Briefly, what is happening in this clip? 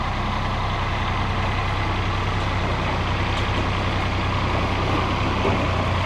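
Three-cylinder diesel engine of an IHC 423 tractor running steadily while it works with a grading blade.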